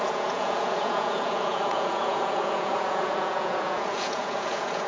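A flying insect buzzing steadily close by, one continuous even hum with no break.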